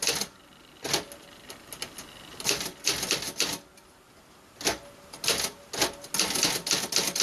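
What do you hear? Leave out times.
1949 Remington portable manual typewriter being typed on in quick bursts of key strikes with short pauses between.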